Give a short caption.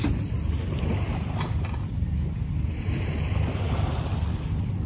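Steady low rumble of wind on the microphone, with the sea faintly in the background.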